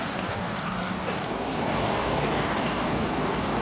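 Outdoor traffic noise: a steady low rumble and hiss that swells slightly after about two seconds, as of a vehicle going by.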